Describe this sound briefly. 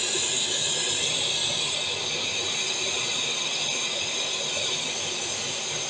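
Hot air rework station blowing a steady hiss of hot air through its nozzle onto a motherboard chip, reflowing the solder to seat the chip.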